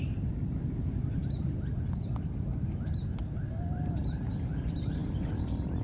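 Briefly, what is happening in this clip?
Small birds chirping in quick runs of short, falling notes over a steady low rumbling noise.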